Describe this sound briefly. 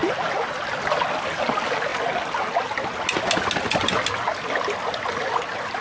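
Shallow stream trickling steadily while a Labrador retriever wades and splashes through the water.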